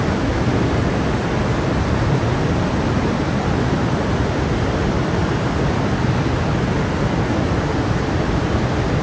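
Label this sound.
stream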